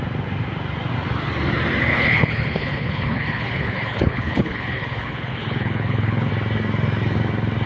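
Motorcycle engine running steadily while riding, with road and wind noise, and two brief knocks about four seconds in.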